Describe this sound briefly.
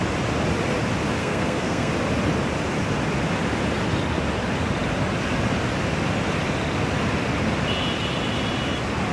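Steady roar of a swollen river in flood: fast, muddy floodwater rushing past, an even rushing sound with no let-up.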